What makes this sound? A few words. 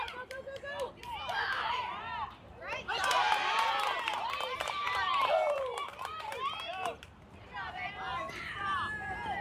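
baseball bat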